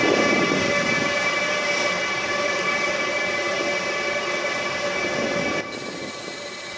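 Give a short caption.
CP class 5600 (Siemens Eurosprinter) electric locomotive moving slowly, its traction equipment giving a steady whine of several pitches over the noise of the wheels.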